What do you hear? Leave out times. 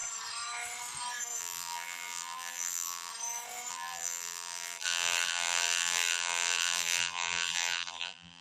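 Dremel rotary tool running at high speed, its bit grinding out a slightly undersized hole in a metal anchor bracket.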